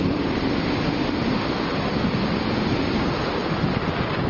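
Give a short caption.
Loud, steady rush of airflow over a wing-mounted GoPro's microphone on a tandem hang glider in flight, with a faint low hum that slowly rises and falls in pitch.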